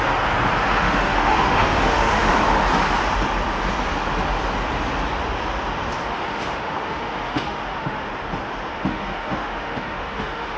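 A train passing close by on the rail line: a steady rumbling rush that swells to its loudest about one and a half to two and a half seconds in, then slowly fades. Sharp footsteps on concrete come through in the second half.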